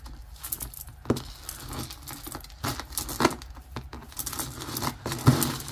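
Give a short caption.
Tangled necklaces of cord, metal chain and glass beads being worked apart by hand close to the microphone.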